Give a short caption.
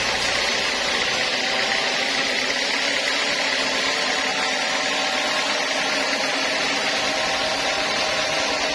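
Band sawmill running and sawing through a large teak slab: a steady machine noise of the motor and the blade in the wood, with a faint steady tone.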